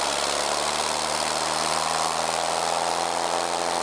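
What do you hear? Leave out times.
Zenith CH 650's UL Power UL360iS four-cylinder engine and propeller throttling up for take-off.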